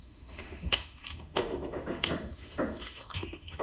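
Close-up eating sounds: a mouthful of spicy instant noodles being chewed, with a few short sharp clicks.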